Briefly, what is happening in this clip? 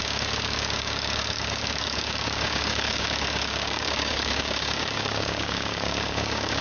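Van's RV-7 light aircraft's piston engine running steadily at low power on the ground, propeller turning, heard close up.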